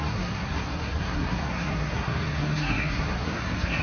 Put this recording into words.
Riverside Park, Birds singing, Zoom H4n +Rode NT4